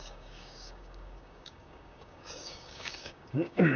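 Soft chewing and mouth sounds of people eating rice and pork with their hands, then a short burst of voice near the end.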